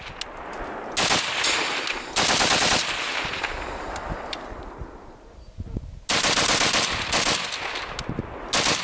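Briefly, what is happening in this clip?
Semi-automatic Romanian AK-47 in 7.62x39 bump-fired in bursts, its recoil working the trigger so it fires like full auto.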